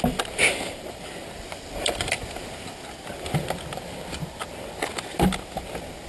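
A few scattered short clicks and knocks close by, a small cluster of them a little after one and a half seconds in and the loudest, a dull thump, about five seconds in, over a faint steady outdoor background.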